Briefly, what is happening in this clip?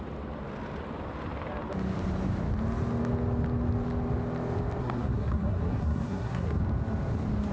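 Wind and rushing, crashing water as a racing yacht drives through heavy breaking seas.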